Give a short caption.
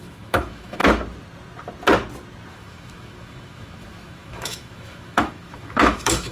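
Screwdrivers and other hand tools being dropped one at a time into the holes and slots of a plywood insert in a plastic Festool TB-2 open-top toolbox.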